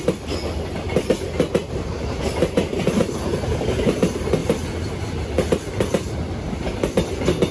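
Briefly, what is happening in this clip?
Container freight train's flat wagons rolling past, their wheels clacking over rail joints in repeated clusters over a steady rumble.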